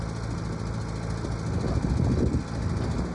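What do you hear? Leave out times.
John Deere 410D backhoe's diesel engine running steadily with a low hum while the backhoe arm is worked by its hydraulics.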